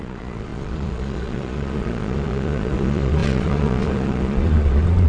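Concrete mixer truck's engine running with a steady hum, fading up and growing louder; a heavier, deeper rumble sets in near the end as concrete runs down the truck's chute.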